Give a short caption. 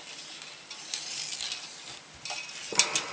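8mm cine film and a plastic spool being handled while threading a projector: faint rustling and small clicks.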